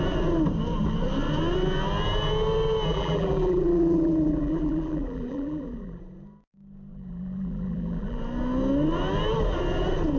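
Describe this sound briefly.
600cc micro sprint's motorcycle engine at racing speed, heard from the car's seat, its pitch climbing and falling over and over as it revs on the straights and backs off into the turns of a dirt oval.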